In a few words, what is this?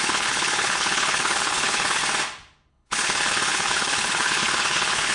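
airsoft gearbox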